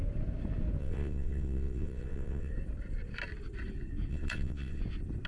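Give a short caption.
Wind buffeting a selfie-stick camera's microphone in paraglider flight: a loud, unsteady low rumble with scattered sharp clicks.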